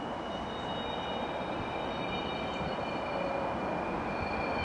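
A train passing below, a steady wash of noise that swells slightly, with several thin, high wheel squeals that start and stop.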